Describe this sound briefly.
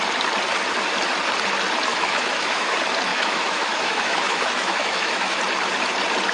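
Babbling brook running steadily, an even, unbroken rush and gurgle of water.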